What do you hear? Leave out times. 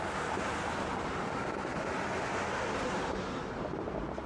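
Fireworks going off: scattered sharp pops and crackles over a rushing noise that swells.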